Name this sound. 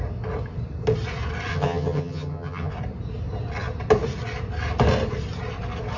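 spoon in pot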